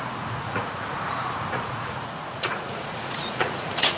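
Steady outdoor background noise. In the second half come several sharp clicks and knocks and a few short high squeaks as folding camp furniture is handled, the loudest click just before the end.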